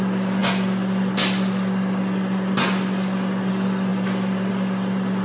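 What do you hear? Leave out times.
Consul microwave oven running with a steady hum while popcorn kernels pop inside a closed paper bag. There are a few sharp, separate pops at uneven intervals.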